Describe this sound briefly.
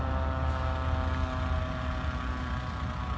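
Fire truck siren winding down in a slow, falling wail over the truck's engine running.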